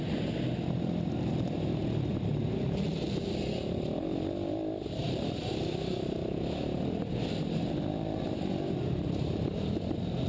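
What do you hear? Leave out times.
Mini motocross bike engine heard from on board, its pitch rising and falling again and again as the throttle is opened and closed through the corners and jumps.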